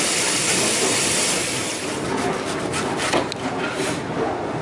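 Kitchen knife slicing through a whole onion onto a plastic cutting board: short cutting clicks and scrapes from about two seconds in, with one sharper knock a little after three seconds. Before that, a steady hiss fades out.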